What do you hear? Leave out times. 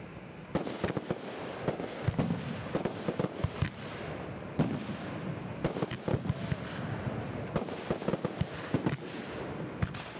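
Professional fireworks display: aerial shells going off in a dense run of sharp bangs and crackling over a constant hiss.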